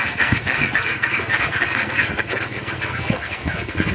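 A large flock of domestic ducks quacking all at once in a dense, continuous chatter, over a steady low hum. A few thumps come near the end.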